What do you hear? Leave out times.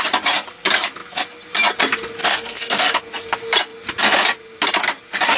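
Pieces of scrap steel dropped one after another into a plastic tote.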